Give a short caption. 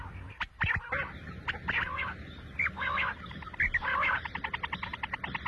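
Quail calling over and over in short repeated calls.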